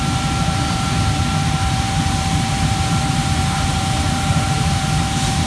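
Steady low machine drone with two faint, steady high whining tones over it: the fans and equipment of a commercial kitchen running.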